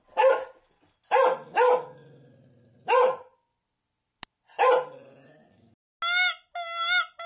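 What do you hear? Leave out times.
A dog barking, about nine short sharp barks with uneven gaps.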